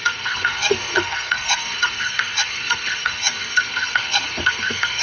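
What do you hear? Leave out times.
Opened 2003 Hitachi Deskstar hard drive spinning up with a steady whir after power is connected.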